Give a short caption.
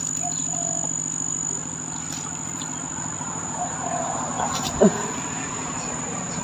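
Insects trilling on one steady high note.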